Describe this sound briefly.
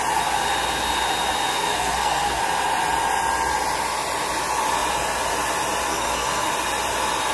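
Handheld blow dryer running steadily, a continuous even rush of air blowing wet alcohol ink across glossy paper.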